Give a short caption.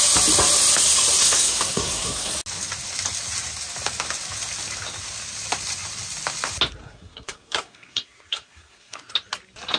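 Ribeye steak sizzling on a hot barbecue grill.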